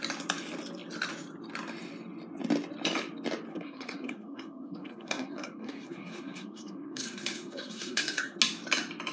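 Scattered light clicks and clinks of broken ice pieces against a plate and a plastic container, with some chewing, over a steady low hum.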